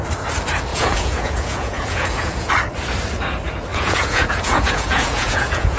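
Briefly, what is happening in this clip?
A whippet-saluki lurcher dog panting as it runs close by through frosty tussock grass, with rustling and crunching footfalls in the grass and a steady low wind rumble on the microphone.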